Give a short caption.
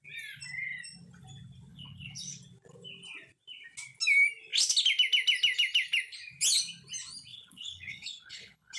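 Male olive-winged bulbul (kapas tembak) singing in full voice.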